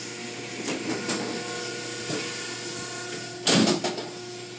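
Automatic car wash machinery running: a steady mechanical hum under spraying water, with scattered knocks and one loud sudden bang a little before four seconds in.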